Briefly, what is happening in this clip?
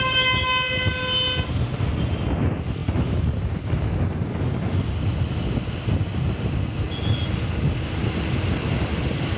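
Steady road and wind noise heard from a moving vehicle in city traffic.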